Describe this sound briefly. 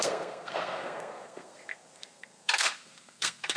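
Polish AKMS rifle (7.62×39mm) firing.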